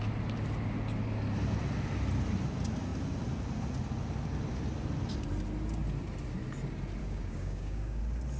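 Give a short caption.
Car driving: a steady low engine drone with road noise.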